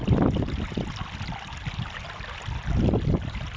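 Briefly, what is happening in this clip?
Shallow, rocky mountain stream running over stones, with uneven gusts of wind rumbling on the microphone.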